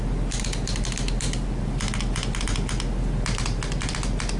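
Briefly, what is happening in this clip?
Typing on a TKD Cycle 8 tenkeyless mechanical keyboard.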